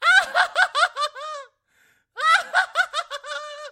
Sound effects > Human sounds and actions
puppet laugh 2
giggle, laugh